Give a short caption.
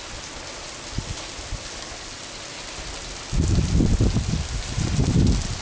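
Monsoon thunderstorm.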